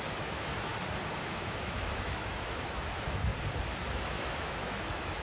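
Steady rush of the flooded Blue Earth River pouring through and around the Rapidan Dam, heard from a distance, with wind buffeting the microphone and one stronger gust a little past the middle.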